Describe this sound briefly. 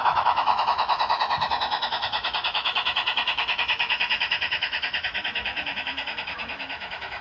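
Model train led by a Union Pacific Big Boy steam locomotive model rolling past with its passenger cars.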